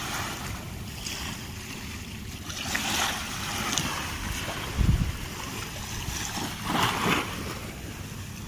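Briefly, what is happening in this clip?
Small, gentle waves washing onto a sandy beach.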